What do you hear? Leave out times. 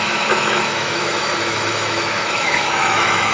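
Electric heat gun blowing steadily, a fan-driven hiss with a low hum, aimed at a small two-stroke RC engine to warm it up.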